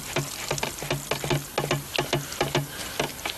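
Water dripping from the emptied bucket and the sieve of casters into the tray below: a run of short, irregular drips, about three or four a second, thinning out near the end.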